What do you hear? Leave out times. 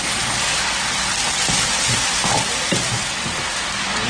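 Fried rice sizzling in a frying pan while a wooden spoon stirs and scrapes through it, with scattered knocks of the spoon against the pan.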